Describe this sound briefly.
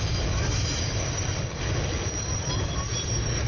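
CSX double-stack intermodal freight train's well cars rolling past: a steady, heavy rumble of steel wheels on rail.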